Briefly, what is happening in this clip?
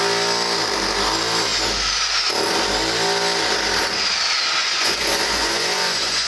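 Electric rotary hammer with a pointed chisel bit hammering into a concrete wall, chipping the concrete away.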